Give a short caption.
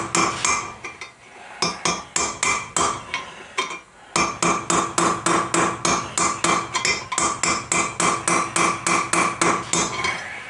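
Hand hammer striking a chisel set against a pressed-in valve seat in a cast iron Ford FE 427 tunnel port cylinder head, beating the seat out.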